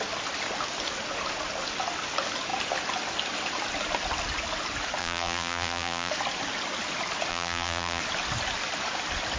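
Spring-fed mountain stream flowing over stones: a steady rush of water. A low rumble comes in near the end.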